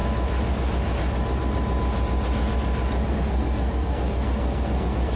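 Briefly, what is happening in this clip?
Diesel locomotive's engine running steadily under way, heard from inside the cab as a loud, even low rumble, with a thin steady whine running through it.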